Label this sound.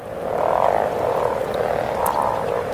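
frog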